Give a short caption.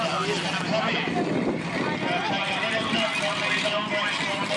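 Monster truck's engine running steadily as it drives slowly, with voices mixed in.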